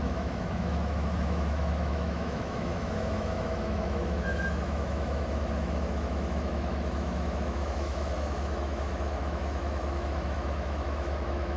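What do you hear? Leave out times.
MBTA commuter rail train pulling into a station, its coaches rolling past and slowing.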